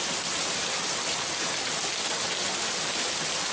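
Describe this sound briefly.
Steady rain falling.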